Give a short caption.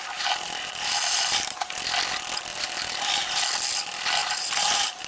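Paintbrush scrubbing and dabbing silicone into gauze on a silicone mould: faint, irregular scratchy strokes.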